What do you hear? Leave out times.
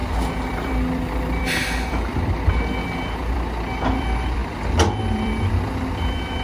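Diesel engines of a CASE CX210B excavator and a dump truck running steadily, with a vehicle backup alarm beeping over them in a steady repeating pattern for much of the stretch.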